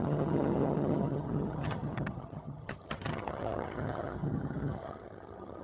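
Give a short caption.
Skateboard wheels rolling over concrete, with several sharp clacks of the board.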